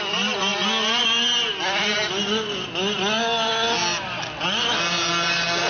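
Small two-stroke gasoline engines of 1/5-scale RC trucks revving up and down as they race, their pitch rising and falling with the throttle, with more than one engine heard at once.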